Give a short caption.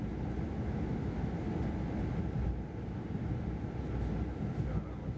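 Mercedes-Benz O-500RSD double-decker bus running steadily at road speed, a constant low engine and tyre rumble heard from inside the upper-deck cabin.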